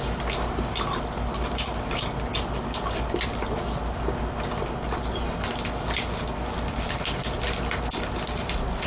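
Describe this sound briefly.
Eating sounds: chewing and small wet mouth clicks on a fried chicken thigh burger, with its paper wrapper crinkling.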